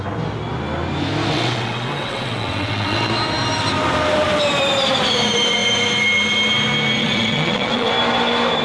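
Audi RS Q e-tron E2 electric rally car accelerating past with a high-pitched electric drive whine over tyre and road noise. The whine builds as it approaches, drops in pitch as the car passes about halfway through, then eases as it drives away.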